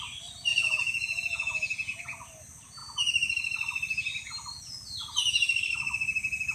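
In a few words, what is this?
animal calls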